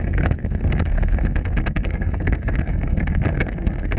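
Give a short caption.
Power Wheels ride-on toy car driving along a concrete sidewalk: a loud, steady noise of its plastic wheels rolling and its electric drive running, mixed with wind on the microphone.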